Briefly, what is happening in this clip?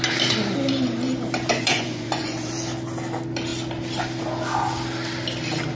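Spoons scraping and clinking on stainless steel plates as two children eat noodles, in irregular short clicks and scrapes. A steady low hum runs underneath.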